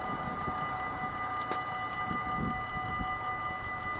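Level crossing warning bell ringing steadily while the barriers are down, with irregular low rumbling and thumps underneath.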